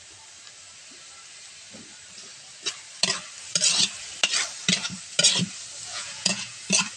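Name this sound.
stir-frying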